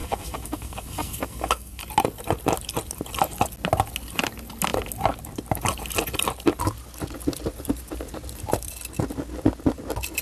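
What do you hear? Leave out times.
Biting and chewing hard white chalk-like pieces close to the microphone.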